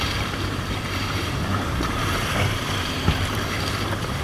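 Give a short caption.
Jet ski engine running under way over water splashing and wind noise on the microphone.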